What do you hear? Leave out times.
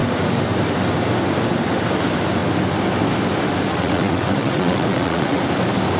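Perkins diesel engine of an FG Wilson generator set running steadily: a loud, even mechanical drone.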